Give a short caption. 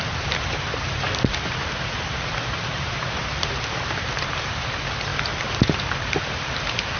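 Steady rain falling on wet stone and puddled ground, with scattered sharp taps standing out from the even hiss.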